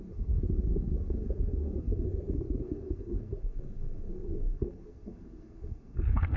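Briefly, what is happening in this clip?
A scuba diver breathing through a regulator underwater.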